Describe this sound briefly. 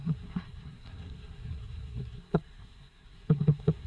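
Car cabin on a rain-soaked road: a steady low road rumble.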